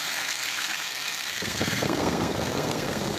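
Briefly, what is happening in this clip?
Beef steak searing in a cast-iron skillet: a steady, dense sizzle of fat and juices frying.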